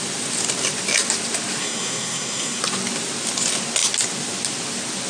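Small detail scissors snipping paper in a few faint, separate cuts, the loudest two close together about two-thirds of the way in.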